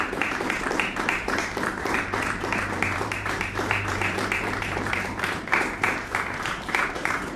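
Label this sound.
applause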